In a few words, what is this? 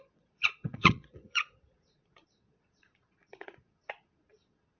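baby monkey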